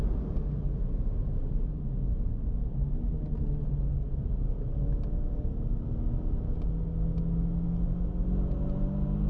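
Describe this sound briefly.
Renault Clio 182's 2.0-litre 16-valve four-cylinder engine, heard from inside the cabin at track pace, over a steady low road rumble.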